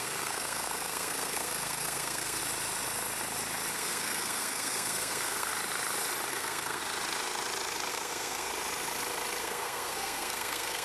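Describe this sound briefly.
Eurocopter EC135 air-ambulance helicopters with turbines and rotors running: a loud, steady helicopter noise.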